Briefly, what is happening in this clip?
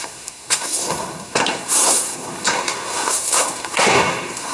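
Skateboard on concrete: wheels rolling and scraping, and the board knocking against the ground several times.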